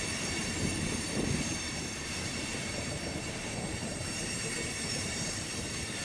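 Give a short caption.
Freight train of loaded tank cars rolling past, the wheels squealing in several high steady tones over the rumble and clatter of the cars.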